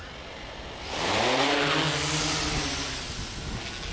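SwellPro FD2 Fisherman Max quadcopter drone taking off: its motors and propellers spool up with a rising whine and a rush of prop wash about a second in, then the sound eases as it climbs away.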